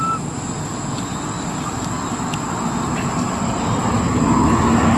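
Outdoor forest ambience: a steady high insect drone, a short whistled call that rises and levels off right at the start, and a low rumble building toward the end.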